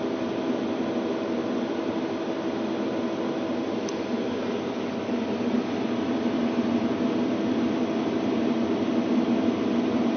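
Steady hum and whir of a Phoenix 2000 prepress machine's fans and motors running as it boots, with a couple of level tones in it. About five and a half seconds in it grows a little louder, with a lower drone coming up.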